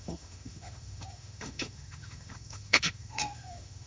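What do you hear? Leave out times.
Young macaque biting and chewing a mango held out by hand: scattered sharp bite and chewing clicks.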